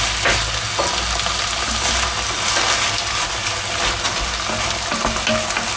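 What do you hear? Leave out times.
Diced vegetables with tomato paste sizzling as they sear in fat in a cocotte, stirred with a wooden spoon that scrapes and clicks against the pot. A steady frying hiss with frequent short knocks of the spoon.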